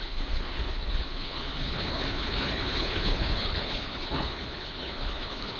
津沙港, Nangan Township - In the small port
Aboard yacht, Sound of the waves
福建省 (Fujian), Mainland - Taiwan Border, October 2014